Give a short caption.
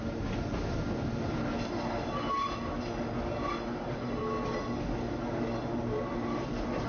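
Hakone Tozan Railway electric car Moha 114 running, heard from inside the cab: a steady rumble of motors and wheels on the rails.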